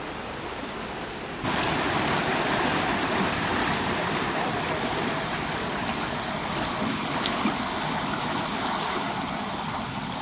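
Floodwater flowing past the bank, a steady rush of water that turns louder about one and a half seconds in.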